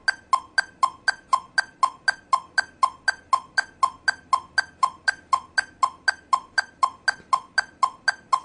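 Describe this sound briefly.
Metronome clicking steadily at 120 beats per minute, subdivided into eighth notes.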